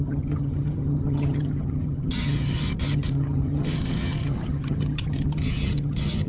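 Wind buffeting the microphone as a steady low rumble, with water splashing against a kayak three times, each splash a brief hiss about half a second long.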